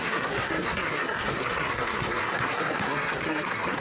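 Audience applauding: many hands clapping in a dense, steady stream at the close of a speech.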